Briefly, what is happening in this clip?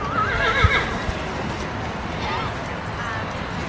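A horse whinnying.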